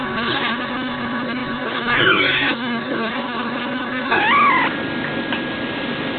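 Newborn kitten mewing: three short, high-pitched cries that rise and fall, a faint one at the start, then two louder ones about two seconds apart.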